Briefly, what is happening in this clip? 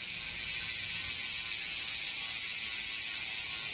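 Speedone Torpedo rear hub freewheeling as the rear wheel spins, its pawls giving a fast, high-pitched ratcheting buzz that slowly drops in pitch as the wheel slows.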